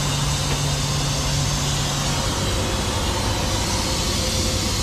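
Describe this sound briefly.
Kenworth semi truck's diesel engine idling steadily.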